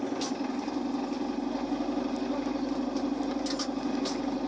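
Onboard electrical machinery of a BTZ-5276-04 trolleybus running with a steady, loud buzzing drone, heard inside the passenger cabin while the trolleybus stands still. There are light rattling ticks now and then.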